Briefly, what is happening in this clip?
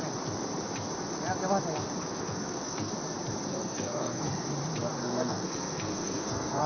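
Mountain stream rushing over rocks close by, a steady even hiss.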